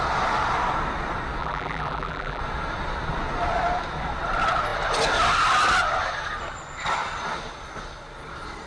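Car tyres skidding on the road over steady traffic noise. It is loudest about four and a half to five and a half seconds in, with another short loud burst about six and a half seconds in.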